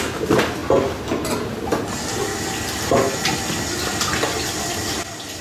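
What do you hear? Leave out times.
Gas hissing through an anaesthesia face mask and breathing circuit as the reservoir bag is squeezed by hand to ventilate an anaesthetised patient, with a few short knocks of handling.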